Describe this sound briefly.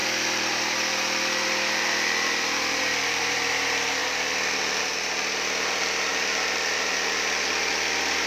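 Corded electric jigsaw running without a pause, its blade cutting along a wooden board.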